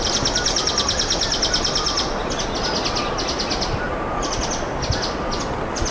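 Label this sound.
nuthatch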